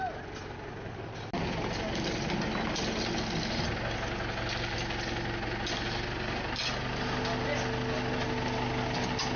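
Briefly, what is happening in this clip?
Tractor engine running steadily at road-repair works, with scattered knocks and clatter from the work going on around it.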